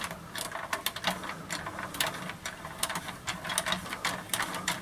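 Plastic rotor mechanism of a vintage GI Joe Adventure Team toy helicopter clicking faintly and rapidly as the main rotor spins. The mechanism, formerly stuck, has been freed with WD-40 and now turns freely.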